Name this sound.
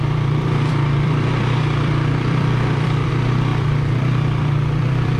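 ATV engine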